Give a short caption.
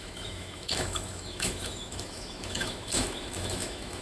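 Metal tongs clicking and tapping against a wire grill rack as skewers are turned and lifted.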